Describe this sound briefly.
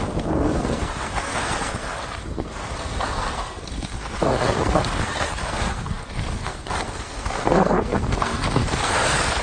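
Wind rushing over the microphone of a skier heading downhill, with the hiss of skis on the snow.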